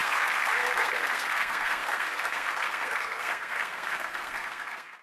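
A seated audience applauding, dense steady clapping that cuts off suddenly about five seconds in.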